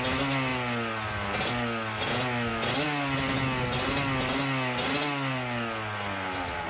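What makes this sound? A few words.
dirt bike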